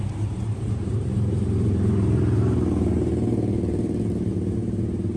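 2017 Ram 1500 pickup's engine idling through its exhaust in a steady low note, swelling a little in level about one and a half seconds in and then holding steady.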